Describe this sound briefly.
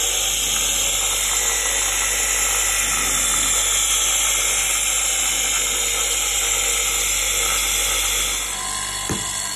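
Bench grinder running steadily while the jaws of cuticle nippers are polished on its felt wheel to take off burrs.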